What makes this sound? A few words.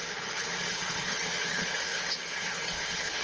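water faucet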